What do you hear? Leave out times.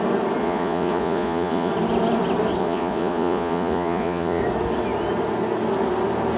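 Many honey bees buzzing at a hive entrance: a steady drone of many overlapping wingbeat tones.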